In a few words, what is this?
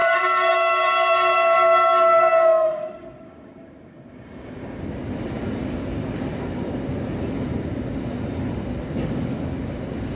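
train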